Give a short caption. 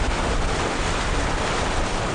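Water rushing along the hull and wake of a passing outboard-powered boat, with a low steady rumble underneath.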